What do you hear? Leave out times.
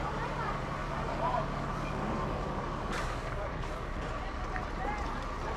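Low, steady engine rumble from lorries driving off a river ferry's deck, under a babble of passengers' voices.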